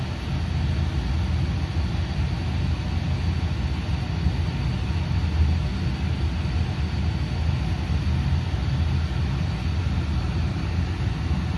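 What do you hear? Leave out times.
Domestic cat purring steadily while being stroked on the head and chin: a continuous low rumble with no pauses.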